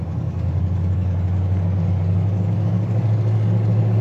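Jeep J20 pickup's 5.9-litre V8 and drivetrain droning steadily while cruising at about 80 km/h, heard from inside the cab. The low hum grows a little stronger about three seconds in.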